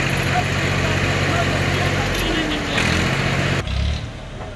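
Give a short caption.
Farm tractor's diesel engine running close by.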